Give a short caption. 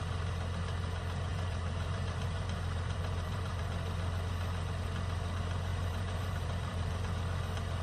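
Engine running steadily at an unchanging speed, with a strong low hum.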